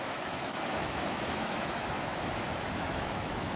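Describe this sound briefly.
Ocean surf washing over rocks at the foot of a sea cliff.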